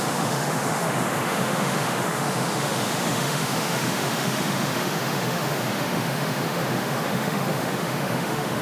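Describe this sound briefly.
Steady mix of brown noise and white noise: a deep, even rush with a fainter hiss on top, unchanging.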